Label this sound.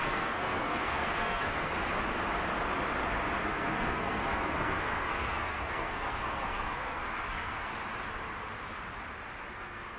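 jet airliner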